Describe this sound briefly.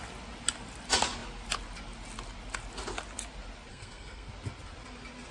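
Stainless-steel chopsticks clicking and scraping against a bowl as noodles and jajang sauce are mixed, scattered sharp clicks over a steady background hiss.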